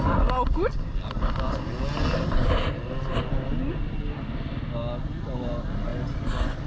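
Indistinct voices of people close by over the running of off-road motorcycle engines.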